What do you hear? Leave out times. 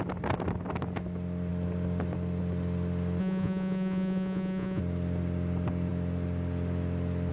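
Speedboat under way.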